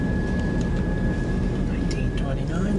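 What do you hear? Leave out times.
Interior running noise of a passenger train: a steady low rumble with a high, steady whine.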